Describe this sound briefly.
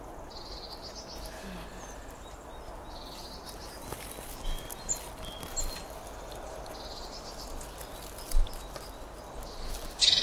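Birds chirping over a quiet forest background, with scattered light clicks and knocks of wooden sticks being handled and lashed together with cord.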